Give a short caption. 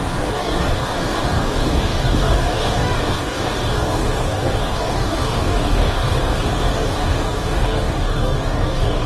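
Car driving on the road: steady tyre and engine noise.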